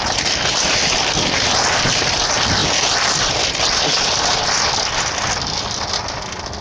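Rustling, crackling noise on a phone's microphone as the phone is moved about in the hand outdoors, loudest through the middle and fading near the end.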